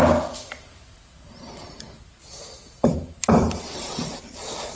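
Wooden spoon stirring runny batter in a bowl, with two short knocks or scrapes against the bowl about two and a half seconds in.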